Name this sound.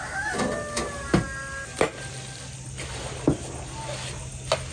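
rooster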